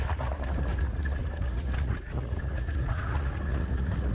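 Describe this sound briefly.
Wind buffeting the microphone on a bicycle riding fast along a dirt trail, with tyre rumble and frequent knocks and rattles of the bike over bumps.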